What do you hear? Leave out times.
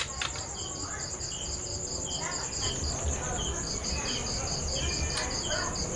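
Insects chirping.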